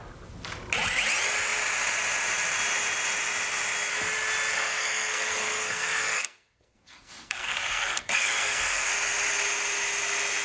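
Electric drill pre-drilling pilot holes into a wooden 2x4 wall stud. The motor spins up about a second in and runs steadily for about five seconds, then stops. After a brief blip it runs steadily again.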